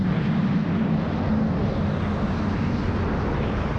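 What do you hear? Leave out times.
Yamaha jet ski engine running hard at planing speed, a loud steady drone over the rush of water spray.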